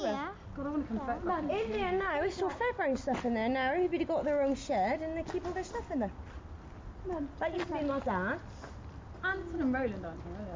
Efford Walk One: About the fort sheds and fairground families - About the fort sheds and fairground families
Plymouth, UK, 14 September, 18:35